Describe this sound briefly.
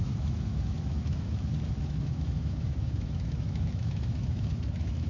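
Many V-twin cruiser and touring motorcycles idling together in a pack, a steady, loud, deep engine rumble.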